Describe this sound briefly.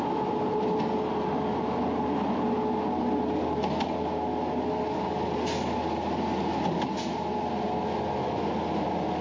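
Heavy diesel truck engines running steadily at a concrete pour: a concrete pump truck and ready-mix mixer trucks, a constant loud drone with a steady whine in it.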